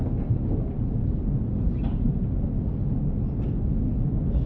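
Steady low rumble of a long metro escalator running, with a few faint clicks.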